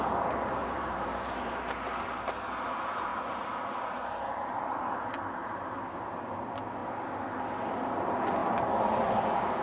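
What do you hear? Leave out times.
Steady road and engine noise of a car driving, heard from inside the car.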